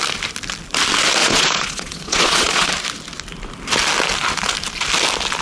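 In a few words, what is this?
footsteps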